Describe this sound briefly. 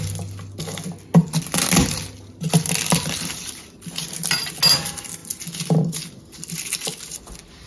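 A garlic bulb being broken apart and peeled by hand on a wooden cutting board: dry papery skins crackling and tearing.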